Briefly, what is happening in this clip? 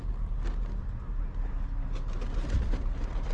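Plastic toy figures being handled and turned over, giving scattered light clicks and rustles over a steady low rumble.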